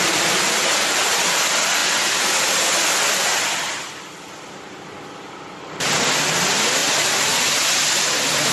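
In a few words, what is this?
noise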